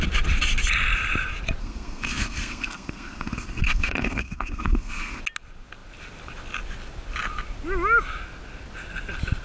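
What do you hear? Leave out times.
Dog sled running over a snow trail, its runners scraping and the frame knocking.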